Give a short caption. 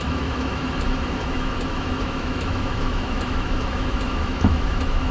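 Inside the cabin of a Waymo Jaguar I-Pace electric car driving slowly: a low rumble of tyres on the road under a steady cabin hum, with faint regular ticking.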